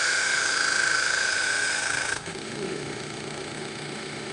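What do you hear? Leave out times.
Homemade bench sander, an electric motor spinning a sanding disc, running while a wooden piece is pressed against the disc: a loud sanding hiss.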